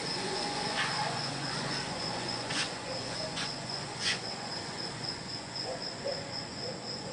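A cricket chirping faintly in a steady, evenly pulsing high trill, with a few short sharp clicks in the first half.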